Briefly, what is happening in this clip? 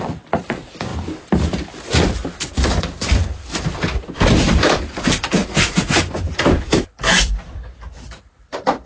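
Irregular knocks, thuds and scrapes of someone moving about on wooden floorboards and handling a wooden door.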